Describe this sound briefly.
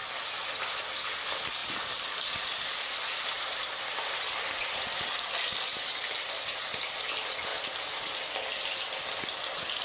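Marinated chicken pieces deep-frying in hot oil in a kadai: a steady, even sizzle, with more pieces dropped into the oil one by one.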